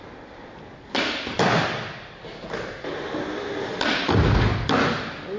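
Skateboard wheels rolling on a concrete floor, broken by several sharp clacks and thuds as the board is popped and hits a wooden ledge. The heaviest, deepest thud comes a little past four seconds in. The board is a Capsule prototype deck made without maple wood.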